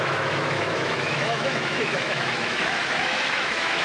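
A large stage gong rings out after a hard mallet strike, a loud steady wash of sound, mixed with studio audience applause: the signal that an act has been gonged off.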